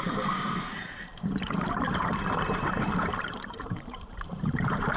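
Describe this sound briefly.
Scuba regulator breathing, heard underwater.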